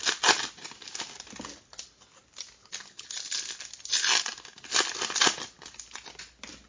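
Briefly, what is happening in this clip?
Foil wrappers of 2019 Topps baseball card packs being torn open and crinkled by hand, in several rounds of ripping and crackling with short lulls between.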